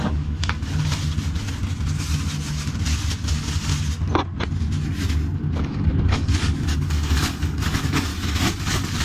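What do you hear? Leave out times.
Irregular clicks, knocks and scrapes of hand work prising an old toilet pan collar out of the floor waste pipe, over a steady low rumble.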